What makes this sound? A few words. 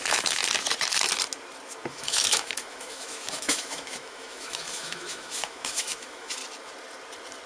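booster pack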